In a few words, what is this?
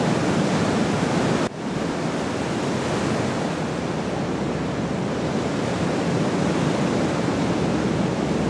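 ocean waves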